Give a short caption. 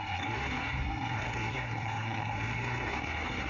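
Single-cylinder Kawasaki KLR650 engine of an off-road buggy running under way, its revs rising and falling as it drives over dirt.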